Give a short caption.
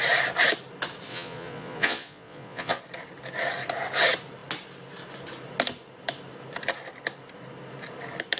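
Fingerboard clacking and rolling on a wooden tabletop: many sharp taps and knocks of the board popping and landing, with stretches of its small wheels rolling across the wood in between.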